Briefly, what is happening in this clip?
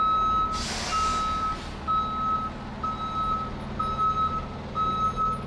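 Diesel fire engine, a 2021 Spartan Gladiator / Smeal pumper, backing into a station bay.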